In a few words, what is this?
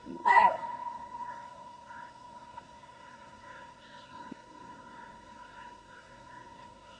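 birds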